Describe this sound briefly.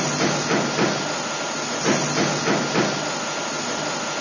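Gas torch flame hissing steadily as it heats a metal strip, with a few scattered knocks and clicks.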